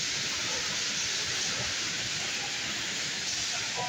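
A steady, loud hiss of noise with no distinct knocks or bangs standing out.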